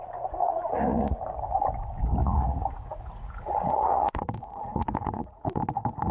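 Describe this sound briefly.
Muffled gurgling and sloshing of pool water, heard by a camera held underwater. It rises and falls in surges, with scattered knocks and clicks.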